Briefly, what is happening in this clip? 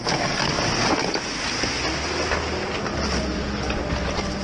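Paper cement sacks being handled, torn open and emptied into a loader's mixer bucket, with irregular crackling and rustling. A JCB telehandler's engine runs steadily underneath.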